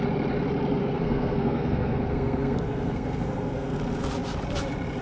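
Outboard motor of a small fishing boat running steadily, a constant drone with a steady tone under it.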